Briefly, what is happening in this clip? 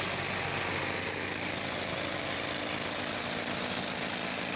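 Indofarm 3055 tractor engine running steadily while driving a trailer-mounted multi-cylinder air compressor, a fast, even knocking pulse under the engine note.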